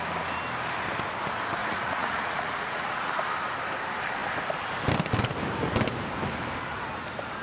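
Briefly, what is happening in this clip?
Aerial firework shells bursting.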